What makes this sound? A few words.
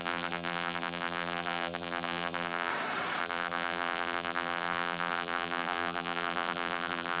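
truck engine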